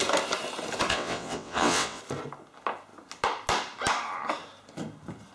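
Cardboard and clear plastic packaging rustling and crinkling as a boxed toy figure is pulled out and unwrapped, with a few sharp plastic clicks about halfway through. The rustling dies down toward the end.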